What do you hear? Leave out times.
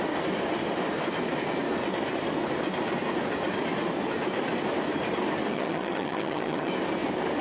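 CSX freight train's hopper cars rolling past close by, a steady rumble and clatter of steel wheels on the rails.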